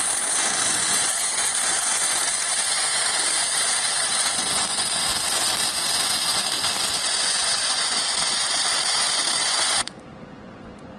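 Wire-feed welding arc running steadily on a steel shipping-container roof, a dense hiss as a bead is laid; it cuts off suddenly about nine and a half seconds in.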